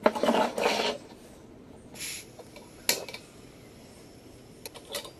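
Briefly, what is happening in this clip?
A portable butane camping stove and a stainless steel jug handled on a wooden table.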